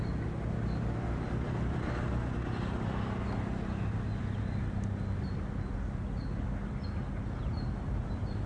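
Distant diesel locomotive engine giving a low steady drone that grows louder near the end as the train approaches. A small bird repeats a short high chirp throughout.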